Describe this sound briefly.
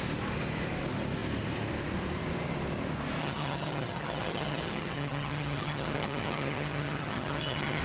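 Steady street traffic noise, a continuous low rumble of motor vehicle engines.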